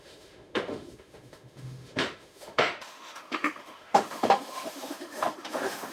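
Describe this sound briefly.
A wooden slatted sofa bed being handled and pulled out into a bed: many separate wooden knocks and clicks.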